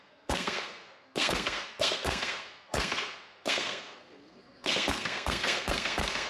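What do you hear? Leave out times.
A string of about eighteen gunshots fired at steel plate targets, each with a short echoing tail.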